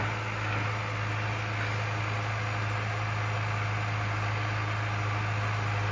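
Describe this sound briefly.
JCB 3DX backhoe loader's diesel engine running steadily under digging work, with scattered knocks and clunks as the backhoe bucket digs into stony soil.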